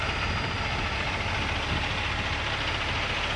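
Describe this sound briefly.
Peterbilt semi-truck's diesel engine idling steadily while warming up.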